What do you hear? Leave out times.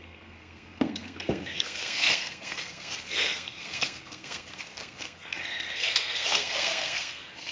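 Woven plastic sack of pigeon feed rustling and crinkling as it is opened and handled, with dry grain rattling as it is scooped out into a plastic bowl.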